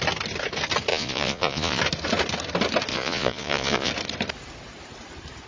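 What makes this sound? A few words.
hail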